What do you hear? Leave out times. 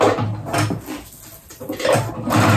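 Domestic electric sewing machine stitching a strip of Velcro onto fabric in several stop-start runs with short pauses between them.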